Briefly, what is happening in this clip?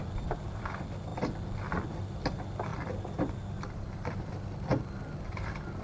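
Goodyear 2-ton hydraulic trolley jack being worked by its handle to lift a car.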